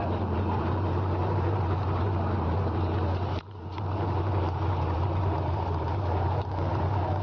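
Chevy Z71 4x4 pickup engine running loud and steady. It drops off briefly about three and a half seconds in, then picks back up.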